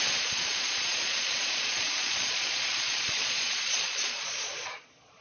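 Pressure cooker whistle releasing a steady jet of steam, a loud high hiss that stops abruptly about five seconds in: the cooker of dal has come up to pressure.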